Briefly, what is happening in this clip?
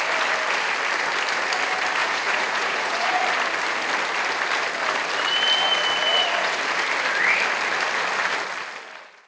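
Audience applauding steadily, with a few high whistles and some cheering voices among the clapping.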